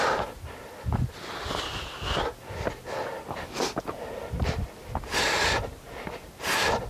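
A climbing hiker's heavy breathing, with a few loud exhales into the microphone, and footsteps on a stone path between them.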